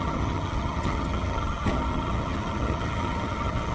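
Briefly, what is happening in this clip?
Small forestry forwarder's diesel engine running steadily while its crane works, with a thin steady whine above the engine note. The pitch shifts slightly now and then as the load changes.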